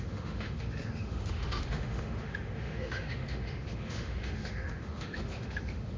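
Small birds chirping in short, scattered calls over a steady low rumble, with a few brief rustles or clicks.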